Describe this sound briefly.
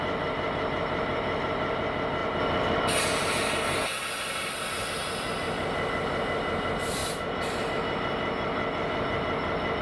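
Class 66 diesel locomotive's two-stroke EMD V12 engine running steadily at idle.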